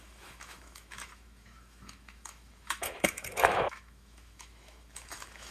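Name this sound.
crossing bell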